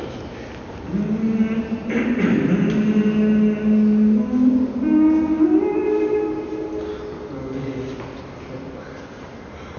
St. Basils Cathedral, Tverskoy District, Moscow, Russia - Men Chorus Surprise
Climbing through the tiny claycaves of this veryvery old orthodox christian cathedral, overly painted, repainted and decorated with colourful horror-film-like stiched, carved, drawn, gold framed oil-and frescopainted frowns, figures, gestures and situations we heard these voices in the dark. An accidental find of a men chorus, happily singing for litte audiences that squeeze all of a sudden in from before unseen corners.
Moskva, Russia, 10 July 2015, 14:30